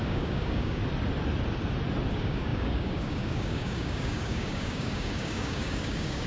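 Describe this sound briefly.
Floodwater pouring out of the Three Gorges Dam's spillway outlets in jets: a steady, deep rushing of water.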